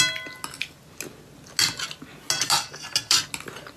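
Metal spoons clinking and scraping against ceramic bowls as food is scooped: several sharp clinks, some with a brief ring.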